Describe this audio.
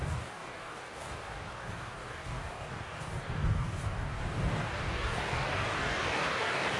Vent a Denia
Denia (Valencian Country) countryside field-recording summer wind.
Sound hunter from Valencia, Spain
field-recording, fire-crackers, trees, summer, countryside, nature, ambiance, pines, ambient, birds, Denia, chicharras, wind, ambience, windy, crickets, mediterranean